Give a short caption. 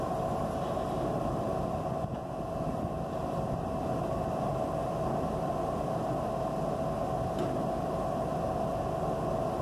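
A steady mechanical hum with a constant mid-pitched tone over a low rumbling noise, unchanging throughout.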